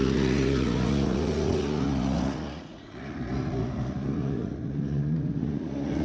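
A racing engine running at a steady high speed, then dropping away sharply about three seconds in. Rougher engine sound follows, and near the end a steady engine note comes back, rising slightly in pitch.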